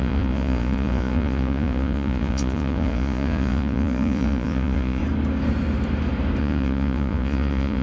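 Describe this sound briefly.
Steady low hum of a car driving, heard from inside the cabin: engine and tyre noise running evenly with no change in speed.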